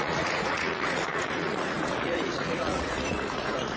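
Indistinct murmur of spectators' voices echoing in a large sports hall, with a few faint scattered clicks.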